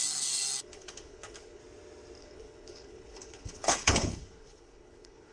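Angle grinder grinding thick steel with a loud, even hiss that stops abruptly under a second in. After that come a few light clicks of handling, then one loud knock with a brief rattle about four seconds in as the steel bar is set against a speed square.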